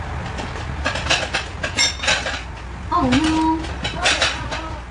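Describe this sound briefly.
Spoon and fork clinking and scraping against a frying pan as spaghetti is tossed.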